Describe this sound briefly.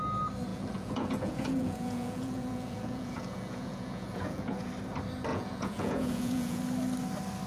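Caterpillar 313D2 hydraulic excavator's diesel engine running steadily under work, with repeated knocks and clanks of the bucket digging soil and plant debris.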